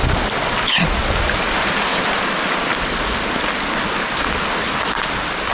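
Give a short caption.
Footsteps walking over dry leaves, twigs, gravel and grass.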